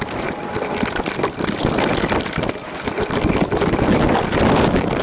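Heavy rain pelting a waterproof GoPro at ground level, with runoff water washing over the camera: a dense, steady hiss packed with drop hits, and a thin high tone running under it.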